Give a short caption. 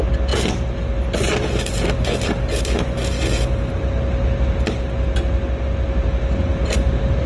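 Stick welding with a 1/8-inch 7018 rod at 127 amps: the arc crackles and sizzles.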